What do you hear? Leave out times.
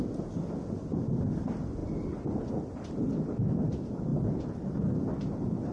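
Fireworks far off: a continuous rolling rumble of booms.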